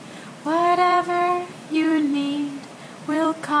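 A woman singing a repeated mantra unaccompanied: slow, held notes in three short phrases.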